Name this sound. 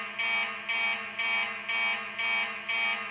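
fire alarm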